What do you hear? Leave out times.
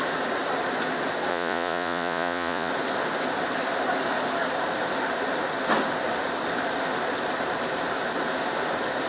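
Steady rushing noise of a commercial gas range and the large stockpot of chicken drumsticks braising on it.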